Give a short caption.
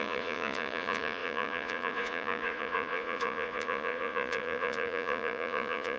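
Lionel Western Maryland Shay model steam locomotive's sound system chuffing steadily at an even beat, with the freight cars' wheels rolling over the track and regular sharp clicks.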